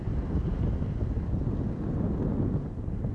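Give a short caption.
Wind buffeting the microphone of a pole-mounted camera on a flying tandem paraglider: a steady, loud low rumble with a few stronger gusts.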